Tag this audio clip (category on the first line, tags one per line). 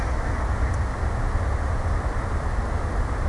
Soundscapes > Nature
nature
phenological-recording
raspberry-pi
field-recording
meadow
soundscape
natural-soundscape
alice-holt-forest